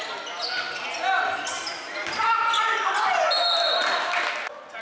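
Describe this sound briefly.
Live basketball game in a large gym: players and spectators shouting and talking over the ball bouncing on the hardwood floor.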